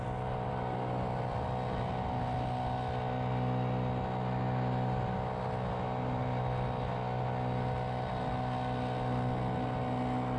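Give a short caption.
A work vehicle's engine running at a constant speed as it rolls slowly along the roadside verge: a steady, loud hum made of many even tones that holds unchanged throughout.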